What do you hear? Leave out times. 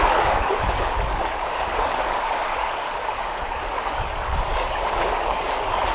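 Small sea waves washing and gurgling against shore rocks, with wind rumbling on the microphone.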